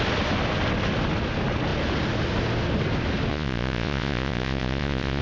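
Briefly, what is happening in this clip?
A vehicle travelling at highway speed: a steady low engine hum under loud, constant road and wind rush.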